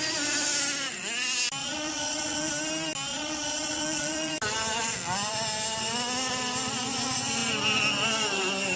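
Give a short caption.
Radio-controlled powerboat's motor running at speed, its pitch rising and falling repeatedly as the boat speeds up, slows and turns.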